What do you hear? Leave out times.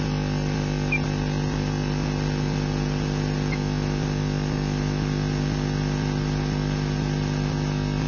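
Steady electrical mains hum made of several steady tones, on the sound feed of an osprey nest camera.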